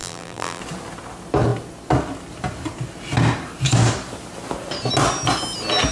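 A series of separate knocks and clatters from cookware being handled in a kitchen, about six in all, with a few high ringing notes after the middle.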